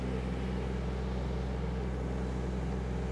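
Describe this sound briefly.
Yanmar diesel engine of a KYMRON ZX22D mini excavator running steadily under hydraulic work.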